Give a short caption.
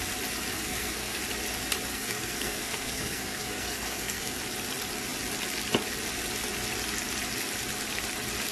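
Butter, oil and garlic sizzling steadily in a non-stick frying pan as whole shell-on shrimp are laid in with metal tongs, with a few light clicks of the tongs against the pan.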